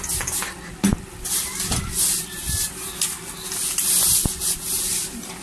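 Alcohol hissing out of a spray bottle onto bubble wrap, with the plastic wrap rustling as it is handled. There is a sharp click about a second in.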